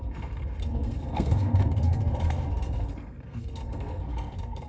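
A wheeled stand or cart rolling across a hard floor: a low rumble with light rattling clicks, strongest about one and a half seconds in and easing off after about three seconds.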